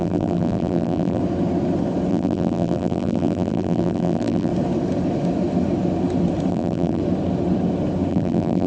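Combine harvester engine left running unattended, a steady low drone that does not change pitch or level.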